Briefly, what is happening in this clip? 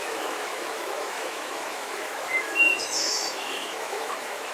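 Steady rush of a waterfall.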